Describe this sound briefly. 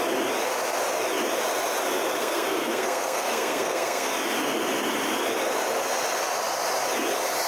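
Steady rush of a CT-114 Tutor jet's turbojet engine and the airflow over the canopy, heard from inside the cockpit in flight.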